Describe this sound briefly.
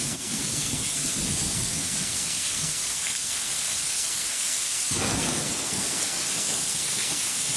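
Heavy downpour of rain hissing steadily.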